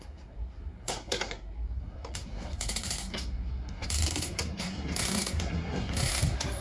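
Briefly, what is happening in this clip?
Hand ratchet clicking in repeated runs as it turns the forcing screw of a jaw puller, pressing the all-rubber OEM bushing out of a Honda Fit front control arm.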